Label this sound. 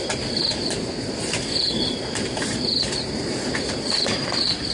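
insect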